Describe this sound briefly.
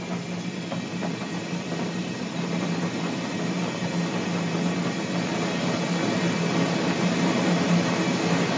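Homemade naturally aspirated propane foundry burner, black-iron pipe with a MIG-tip gas jet, firing an open flame. It gives a steady rushing hiss and grows steadily louder as the propane pressure is turned up, running without forced air at a heat enough to melt aluminum.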